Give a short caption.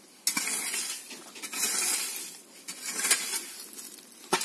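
A long-handled garden tool raking and scraping through dry grass and debris in repeated, irregular strokes, with occasional clinks.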